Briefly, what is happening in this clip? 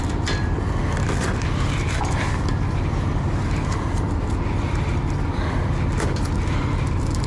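Road train's diesel engine idling steadily with a low hum, under scattered knocks and scrapes from handling the sign.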